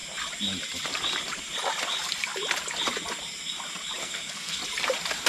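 Water trickling and splashing lightly, with scattered small splashes and clicks throughout.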